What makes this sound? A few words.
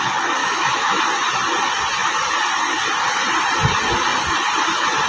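background noise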